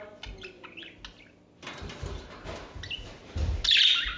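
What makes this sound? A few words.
budgerigar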